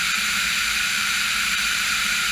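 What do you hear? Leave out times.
Diamond DA40 NG light aircraft's Austro AE300 turbo-diesel engine and propeller running steadily in flight: a constant drone with several steady tones and no change in power.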